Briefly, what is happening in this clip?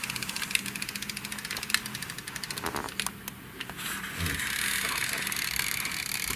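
Pull-back motor of a die-cast toy Chevrolet Camaro whirring as the car is pushed along a wooden floor, its gears giving a fast, steady ratcheting buzz, with a few sharper clicks now and then.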